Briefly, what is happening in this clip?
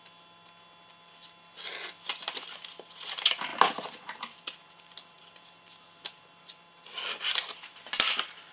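Small hand tools handled on a plywood board: pencil scratches along a steel ruler, masking tape pressed down and trimmed with a craft knife, and light metallic clinks as tools are moved and set down.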